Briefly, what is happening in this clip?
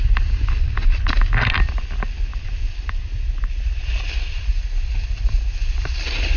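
Snowboard sliding and carving over snow, with wind buffeting the action camera's microphone.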